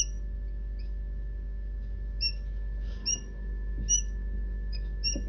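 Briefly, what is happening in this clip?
Newly hatched quail chicks peeping.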